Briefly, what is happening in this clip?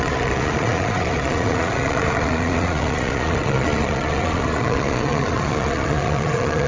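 ScotRail Class 170 Turbostar's underfloor MTU six-cylinder turbocharged diesel engine idling steadily at close range.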